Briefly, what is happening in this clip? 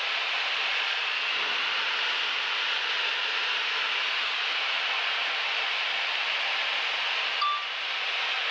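Cessna 172's engine and propeller running steadily, heard inside the cabin as a loud even drone.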